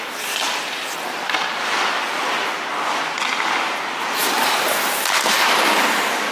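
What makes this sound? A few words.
ice skates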